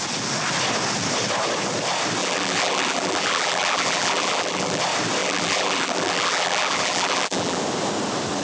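Steam explosions where Kīlauea lava meets seawater: a dense, steady rush of noise full of rapid crackles as spatter and glass fragments are blown into the air. About seven and a half seconds in it cuts to the smoother wash of surf breaking over lava entering the sea.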